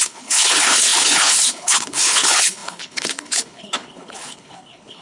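Adhesive packing tape ripping off a roll in several long pulls over the first few seconds, followed by a few light handling clicks on the cardboard firework tubes.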